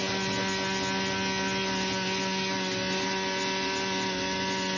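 Electric immersion hand blender running at a steady pitch with its blade in hot milk, whipping it into froth.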